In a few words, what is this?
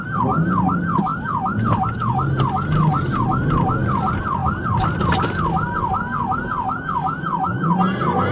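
police siren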